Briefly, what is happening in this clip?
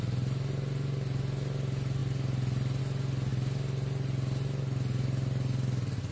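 Small lawn-tractor engine of three or four horsepower running steadily at a fast, even speed.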